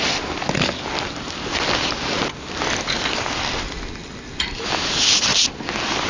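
Handling noise from an angler working his tackle: a few small clicks and rustles of clothing and gear, with a short rush of noise, like wind on the microphone or a jacket sleeve brushing it, a little after five seconds in.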